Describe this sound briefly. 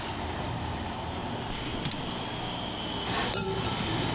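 Food-stall kitchen sounds: a steady rushing noise like running water, with a few sharp clinks of stainless-steel bowls.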